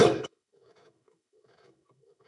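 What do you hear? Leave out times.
Hand-pushed carving gouge cutting texture into the surface of a wooden bowl.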